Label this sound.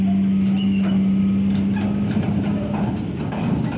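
reach stacker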